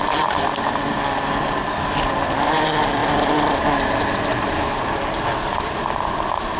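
Bumblebee buzzing faintly in spells as it moves about on a window frame, with a few light clicks near the end.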